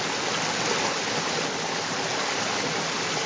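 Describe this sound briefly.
Small forest stream tumbling over rocks in a little cascade, a steady, even rush of running water.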